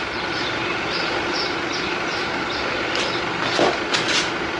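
Steady low background noise with one sharp metallic clink nearly four seconds in and a couple of lighter taps just after, from metal tools and engine parts being handled.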